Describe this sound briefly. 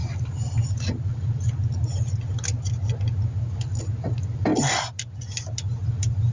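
Fingers working a stuck, corroded plastic connector clip on an AC compressor's electrical plug: scattered small clicks and scrapes.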